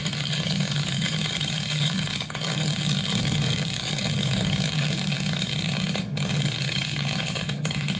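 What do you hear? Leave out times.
Miller Millermatic 252 MIG welder arc laying one long continuous bead on a steel hitch plate.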